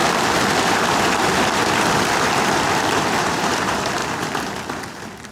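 A large congregation applauding, the clapping slowly dying away near the end.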